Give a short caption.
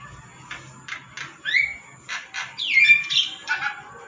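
Black-capped lory calling: a run of short clicking notes.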